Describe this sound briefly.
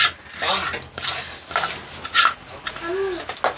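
Hands pressing and smoothing thick cake batter in an aluminium tube cake pan: rubbing, scraping strokes, with several sharp knocks against the metal pan.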